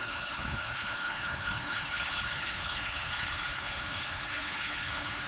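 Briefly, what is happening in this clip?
Air China Boeing 747-400 taxiing with its four turbofan engines running at taxi power. There is a steady layered whine over a low rumble that grows a little louder as the jet draws near.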